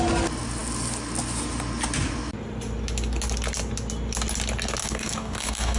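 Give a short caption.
Plastic food packaging crinkling and clicking as it is handled on a kitchen counter.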